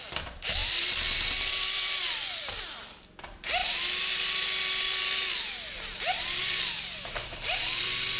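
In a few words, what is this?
power screwdriver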